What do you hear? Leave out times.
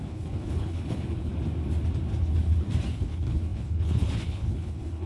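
Cabin noise inside a 2015 Nova Bus articulated city bus pulling away from a stop and driving on: a steady low engine and road rumble that swells as it gets under way, with a few brief clatters from the bus body.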